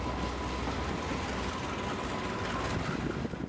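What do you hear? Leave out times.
CC201 diesel-electric locomotive hauling a passenger train approaches and passes, its diesel engine rumble building steadily.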